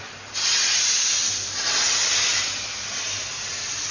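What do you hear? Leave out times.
Drawing strokes dragged across paper, giving hissing scrapes.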